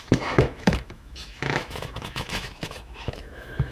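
Hardcover picture book being opened and handled: three sharp knocks in the first second, then soft paper rustling and a last knock near the end.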